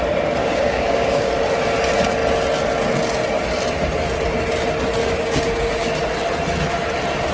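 O-gauge three-rail model trains running past, a steady hum of motors and wheels on the track with a few faint clicks.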